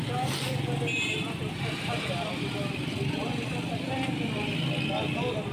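Busy roadside street: a steady rumble of vehicle engines and traffic with people talking in the background, and a brief high squeal about a second in.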